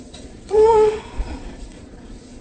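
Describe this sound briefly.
A woman's voice.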